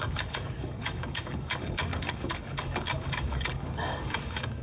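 Irregular clicks and light knocks, several a second, as the press-fit water-pump coolant pipe is forced and worked by hand behind the engine, with a steady low hum underneath. The pipe stays stuck and does not come free.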